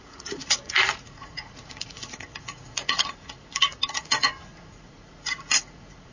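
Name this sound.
band saw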